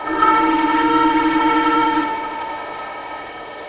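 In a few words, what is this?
siren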